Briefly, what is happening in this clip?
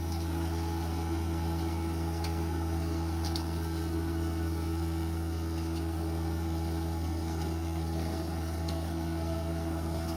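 Compact tractor engine running steadily under load, driving a Redlands Jumbo 1208N mini round baler through the PTO as it picks up and rolls hay. An even, unchanging drone.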